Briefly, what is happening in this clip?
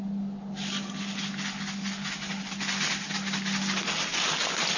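Footsteps crunching and rustling through dry leaves and brush.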